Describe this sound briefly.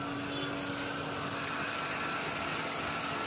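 A fully automatic paper plate and dona making machine running.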